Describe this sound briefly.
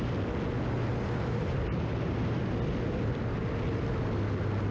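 Radio-controlled model F4U Corsair's motor and propeller running at high throttle through the takeoff run and climb-out, heard from a camera mounted on the airframe. A steady heavy rush of wind over the microphone is mixed in.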